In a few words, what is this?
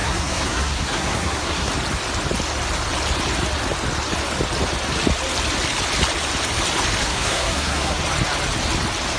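car horn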